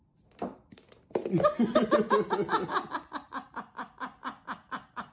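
A person laughing: a long run of quick, even 'ha' pulses, about five a second, that starts about a second in and fades toward the end.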